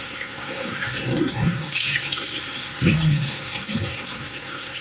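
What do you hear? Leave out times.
Bathroom sink tap running with water splashing as hands scoop it up to wash a face.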